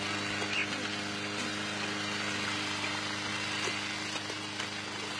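Lawn mower engine running steadily at a constant pitch, with a few short clicks and knocks scattered over it.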